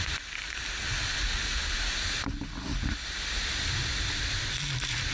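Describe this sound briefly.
Waterfall water rushing and splashing without a break, surging louder and softer, with a low rumble underneath.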